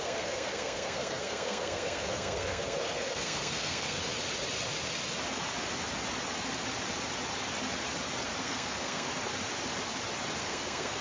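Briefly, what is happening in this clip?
Flash-flood water rushing through the canyon.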